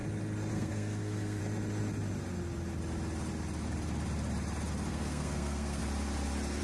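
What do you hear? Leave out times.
Motorboat engine running steadily under way.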